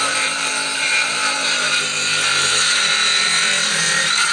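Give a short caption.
A power tool working wood: a few short bursts.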